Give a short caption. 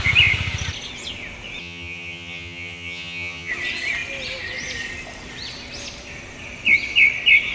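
Small birds calling in the trees throughout, in quick runs of short chirps.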